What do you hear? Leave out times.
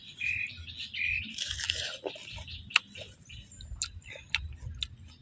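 Close-up chewing and crunching of raw vegetables.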